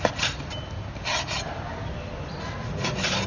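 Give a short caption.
Cleaver slicing raw pork shoulder on a wooden cutting board: several short scrapes and taps of the blade on the board, in three small clusters, over a steady low hum.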